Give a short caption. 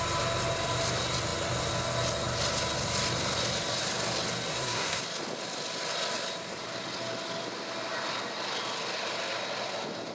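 Freight train passing at close range: the diesel locomotive's heavy low rumble, with steady high-pitched tones over the rail noise.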